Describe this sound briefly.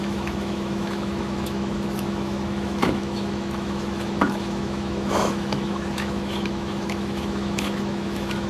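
A steady low two-tone hum runs throughout, with a few soft clicks of a plastic spoon against a plastic bowl as food is stirred and eaten.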